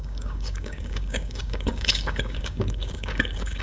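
Close-miked chewing of a mouthful of raw beef sashimi wrapped with a slice of cheese, with many small irregular clicks and mouth sounds.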